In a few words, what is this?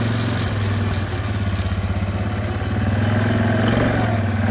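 quad bike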